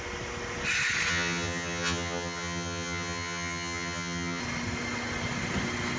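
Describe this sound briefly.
Toden Arakawa Line streetcar running past on its track: a steady rumble of wheels on rail with a steady motor hum.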